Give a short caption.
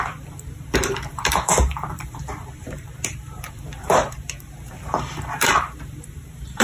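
Paper and craft supplies being handled on a desk.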